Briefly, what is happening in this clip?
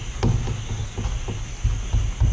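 Plastic spreader scraping and tapping on a paper-covered mixing board as body filler is folded together with its hardener: a run of many quick, irregular clicks and scrapes.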